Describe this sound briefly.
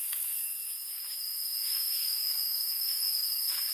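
Steady, high-pitched buzzing of forest insects.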